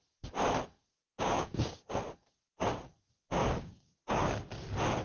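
Breathy puffs and quick in-breaths of people blowing up latex balloons by mouth, one a long bumpy balloon and one a round one: about half a dozen short breaths with brief silent gaps between them.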